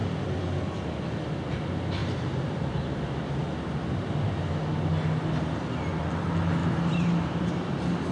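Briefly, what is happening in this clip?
Twin-engine jet airliner climbing out overhead after takeoff.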